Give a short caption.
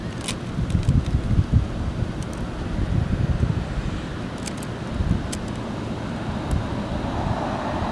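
Outdoor background noise.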